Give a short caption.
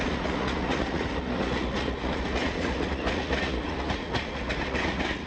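Amtrak passenger cars rolling past at speed.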